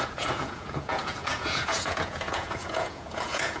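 Scattered light clicks, taps and rustles of an unboxing: a leather pouch and its packaging being handled on a marble tabletop, irregular and a dozen or so over a few seconds.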